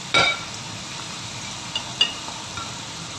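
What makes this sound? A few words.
ladle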